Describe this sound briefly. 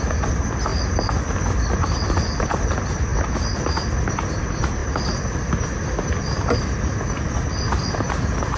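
Crickets chirping at night.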